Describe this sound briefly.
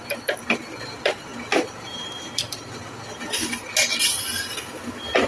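Knife cutting through a spongy steamed dhokla, its blade clicking on the plate beneath at each cut: about a dozen short, sharp ticks at an uneven pace.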